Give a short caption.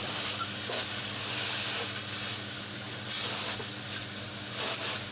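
A steady low electrical hum, with irregular short soft clicks and knocks scattered through it.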